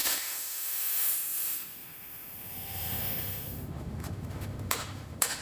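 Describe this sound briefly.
Carbon air arc gouging: the compressed-air jet and arc hissing loudly as the gouging rod cuts a groove in a seized steel nut on a hydraulic cylinder rod.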